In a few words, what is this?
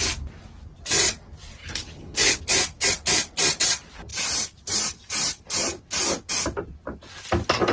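spray can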